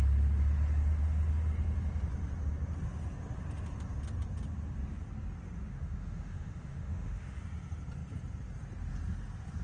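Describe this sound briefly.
Road and engine rumble inside a moving car's cabin at highway speed, swelling louder a few times.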